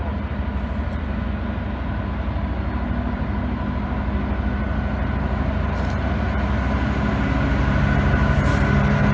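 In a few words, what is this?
diesel locomotive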